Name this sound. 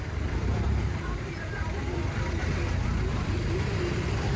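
jeepney engine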